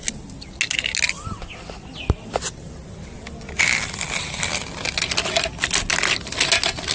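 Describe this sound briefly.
Plastic toy dump truck and plastic building blocks being handled and pushed about.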